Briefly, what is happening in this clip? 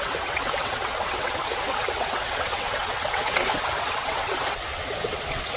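Insects chirring steadily over the running water of a stream, with a few faint clicks.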